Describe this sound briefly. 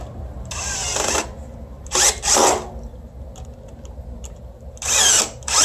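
Cordless drill-driver with a nut-driver bit tightening a hose clamp screw on a coolant hose, run in short bursts.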